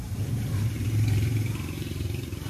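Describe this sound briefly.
An engine running with a low rumble that swells and dips in level.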